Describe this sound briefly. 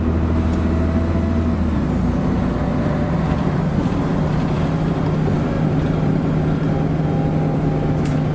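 Scania N113CRB city bus's rear-mounted six-cylinder diesel engine running under way, heard from inside the non-air-conditioned cabin with road and wind noise coming through the open windows.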